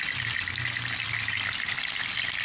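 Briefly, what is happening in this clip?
Whole mullet frying in oil in a pan: a steady sizzle with fine crackling that grows steadily louder.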